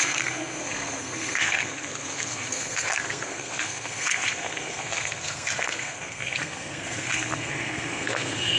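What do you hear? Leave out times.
Someone walking through a wet rice paddy.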